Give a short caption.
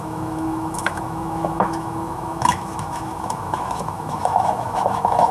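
Stiff cardboard packaging being handled: a fitted box lid slid off and set down.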